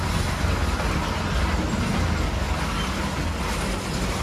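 Heavy trucks, a sack-laden cargo truck and a tanker lorry, driving slowly over a level crossing: their engines make a steady low rumble.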